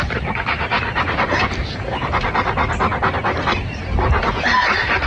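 Rottweiler mother that has just whelped panting quickly and steadily, several short breaths a second, faint.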